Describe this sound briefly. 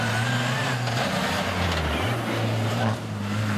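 Škoda Fabia RS rally car's 1.9 TDI turbodiesel engine driven hard past the microphone in several passes, climbing in pitch through each gear and dropping back at the shifts.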